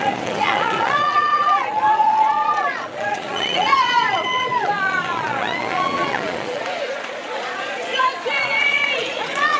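Several spectators shouting and cheering at once, overlapping high-pitched calls of encouragement to runners nearing the finish line of a road race.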